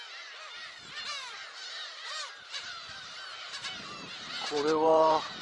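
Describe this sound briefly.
A large flock of black-tailed gulls calling continuously as they circle overhead, many overlapping mewing calls at once.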